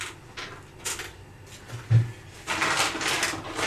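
Kitchen food-preparation handling noises: a few short rustles of packaging, a dull thump about two seconds in, then a longer stretch of rustling.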